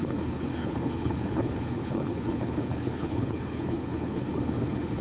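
Steady engine and road noise of a moving vehicle, heard from on board while it drives along a paved road.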